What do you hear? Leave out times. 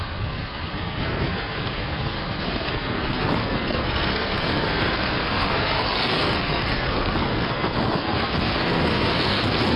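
Choppy sea waves breaking and washing over a rocky shore, with wind buffeting the microphone.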